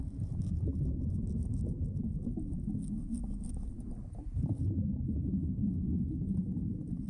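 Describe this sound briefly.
Underwater noise on a diver's camera: a continuous low rumble of moving water and exhaled air bubbles.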